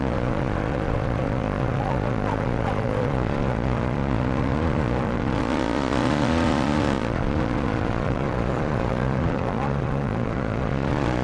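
Engine of an off-road vehicle running loud under way on a dirt track, heard from on board. It revs up and eases back down about five and a half seconds in, then starts to rise again near the end.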